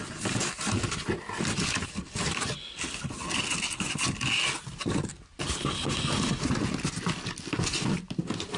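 Cardboard boxes and plastic-bagged parts being handled: irregular rustling, crinkling and small knocks and scrapes.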